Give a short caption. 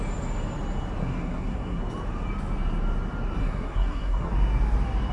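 Road and wind rumble from riding in a moving vehicle.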